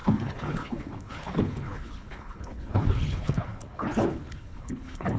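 Water slapping against the hull of a small aluminium boat in irregular low knocks about once a second, with wind buffeting the microphone.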